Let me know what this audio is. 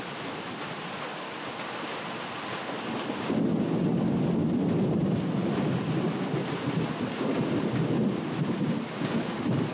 Rain and thunder.